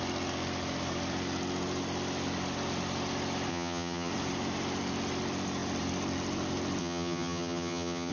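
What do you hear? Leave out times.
A Centurion tank's Rolls-Royce Meteor V12 petrol engine running on a test stand at its first start, without its cooling water connected. It runs steadily.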